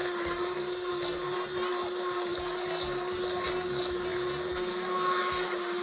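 Hand-held immersion blender running at a steady pitch, puréeing vegetables in a pot of liquid gravy.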